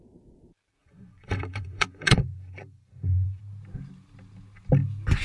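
Handling noise from a shotgun with a camera mounted on its barrel: a few sharp clicks and knocks, one low thump, and a short burst of rustling noise near the end. No shot is fired.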